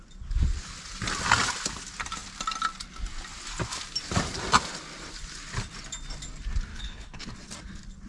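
Climbing gear clinking and rattling on a harness, carabiners and cams knocking together, along with scrapes. It comes as irregular clicks and knocks, loudest about a second in and again around four seconds in.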